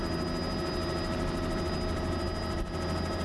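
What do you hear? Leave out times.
Helicopter engine and rotor running steadily, heard inside the cabin, as it takes off: a constant high whine over a loud low drone.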